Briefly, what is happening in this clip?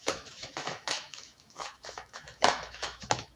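Tarot cards being shuffled and handled by hand: a string of irregular soft, papery flicks and slaps.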